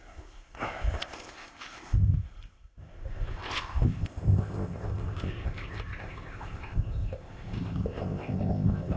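Light water splashing and dripping beside a boat as a released flathead goes back into the river. A short cut about two and a half seconds in, then steady wind rumbling on the microphone.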